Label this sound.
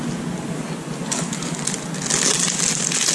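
plastic bag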